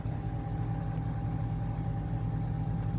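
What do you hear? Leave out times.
Excavator's diesel engine running steadily at idle, with a thin steady whine over it.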